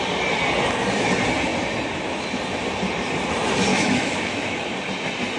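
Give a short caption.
Express train's passenger coaches running past at speed: a steady rumble of wheels on rails with clickety-clack over the rail joints.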